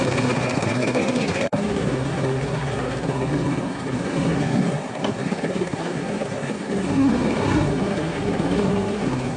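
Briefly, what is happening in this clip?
Tannery finishing machine running, its motor-driven roller drum spinning as a sheepskin is pressed against it. A steady motor hum and rattle, with a thin high whine that comes and goes.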